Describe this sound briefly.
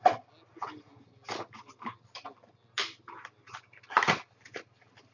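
Foil trading card pack wrappers being torn open and crinkled.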